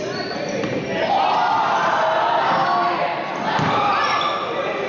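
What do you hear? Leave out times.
Basketball being dribbled on a hardwood gym floor during play, under a steady din of spectators' and players' voices and shouts, echoing in a large gymnasium.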